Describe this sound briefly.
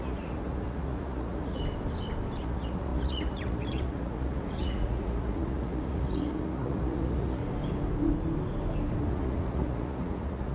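Steady road noise from a car being driven.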